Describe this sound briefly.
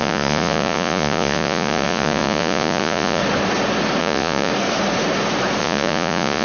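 Large lathe turning a heavy steel workpiece while a trepanning tool on a long boring bar cuts a deep bore: a loud, steady mechanical running and cutting noise with a low hum underneath.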